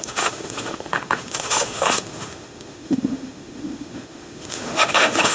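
Paper index cards and a clear acrylic stamping block handled on a cutting mat: a string of light taps, clicks and paper rustles, with a pause in the middle and more rustling as the cards are slid aside near the end.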